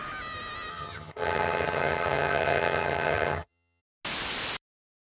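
A train horn blowing a chord whose pitch sags as it cuts off about a second in. A second, lower horn chord of several notes then sounds steadily for about two seconds and stops abruptly. A brief burst of hiss comes near the end.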